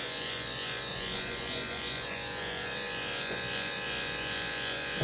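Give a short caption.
Corded electric dog clipper with a #10 blade running in a steady hum as it shaves a dog's curly coat short.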